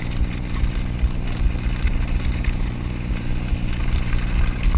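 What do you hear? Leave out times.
Mountain bike descending a dirt singletrack: a steady rumble of wind and tyres on dirt, with the bike's frame and chain rattling and knocking over bumps. It grows louder in several rough stretches.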